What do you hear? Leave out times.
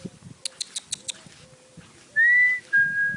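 An Afghan hound snuffling with its nose in the grass.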